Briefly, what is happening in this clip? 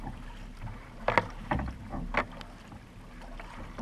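Racing kayak being paddled: the paddle blades enter and leave the water in a series of short splashes at uneven spacing, over a steady low hum.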